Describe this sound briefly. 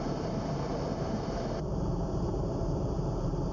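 Steady engine and cabin noise from inside a small aircraft taxiing on the ground.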